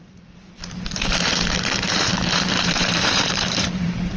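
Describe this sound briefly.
Clear plastic bag crinkling and rustling in two long stretches as a laptop AC adapter is unwrapped by hand, over a steady low hum.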